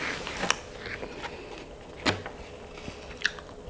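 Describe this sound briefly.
Close-miked eating sounds: a person chewing mouthfuls of food.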